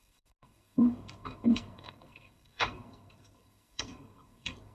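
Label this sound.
chewing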